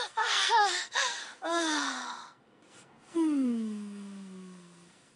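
A woman's voice gasping and moaning in short breathy cries that bend up and down, then about three and a half seconds in one long sigh that slides down in pitch and fades. These are pleasured moans building to a climax.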